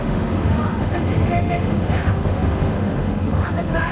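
Steady rumble of a boat under way, with water rushing past and wind buffeting the microphone; indistinct voices in the background.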